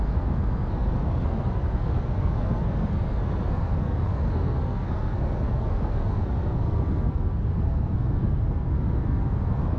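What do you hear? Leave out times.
A car driving at a steady pace: an even low rumble of tyres on the road and engine, with wind noise over it.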